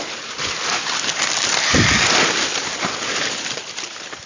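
Dry leaves, twigs and brush crackling and crunching as someone pushes through thick undergrowth, with a heavy thump about two seconds in.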